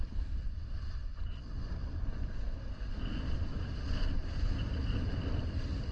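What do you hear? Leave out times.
Wind buffeting the microphone with rushing water while windfoiling, a heavy steady rumble. Over it a thin high whistle comes and goes.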